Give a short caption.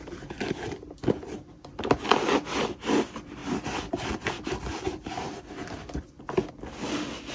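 A cloth rubbing saddle soap into a leather boot upper in quick, irregular strokes.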